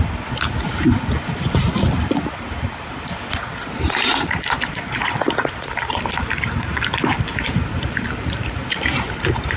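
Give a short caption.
Boston Terrier puppy eating raw beef, vegetables and yogurt from a bowl.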